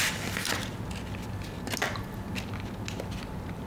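Eating a kunafa-filled chocolate bar: a crisp crunch at the start, then a few sharp clicks and soft chewing sounds.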